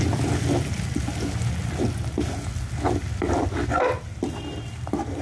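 A perforated steel spoon scraping and stirring around a steel kadai while onions and ground spices fry and sizzle in ghee: the masala being roasted. Repeated scrapes over the sizzle, the loudest about three and a half seconds in.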